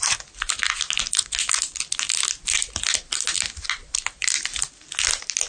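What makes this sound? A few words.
gum wrapper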